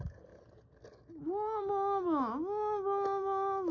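A child's voice holding one long, high, steady note, dipping in pitch once partway through and sliding down at the end.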